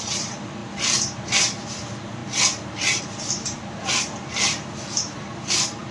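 Fried banana chips tossed in a metal bowl to coat them with seasoning: a dry rustling swish with each shake, mostly in pairs about every second and a half. A steady low hum runs underneath.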